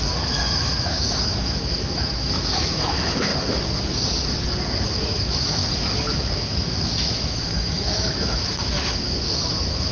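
Insects chirring in a steady high-pitched drone that swells slightly every second or two, with a few faint clicks.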